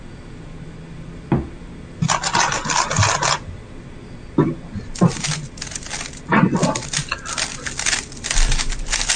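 A 3x3 speedcube being turned at speed during a solve: a few single clicks, a short burst of rapid plastic clicking and rattling about two seconds in, and a longer run of fast clicks from about six seconds on.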